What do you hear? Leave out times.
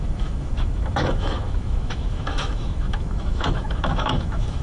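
Wooden fence gate being handled.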